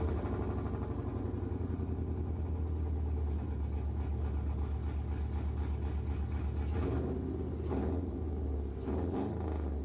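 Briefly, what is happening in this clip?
Pickup truck engine with long-tube headers and a full exhaust cold-starting.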